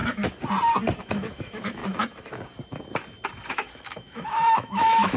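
Chickens clucking, with scattered knocks as pans and a plastic bucket are handled. About four and a half seconds in, water poured from the bucket starts splashing into a black waterer pan.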